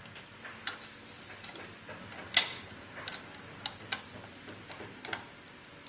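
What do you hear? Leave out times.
Irregular clicks and light knocks of hand tools and small metal parts being handled.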